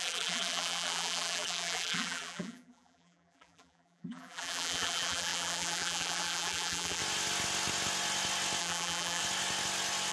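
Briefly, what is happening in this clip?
Handheld electric drill running under load as it drills, with a steady motor whine.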